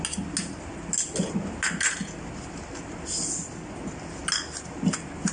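A spoon scraping and clinking against small bowls and a stainless steel mixing bowl as ingredients are scraped out, in light, irregular taps with a quieter pause midway.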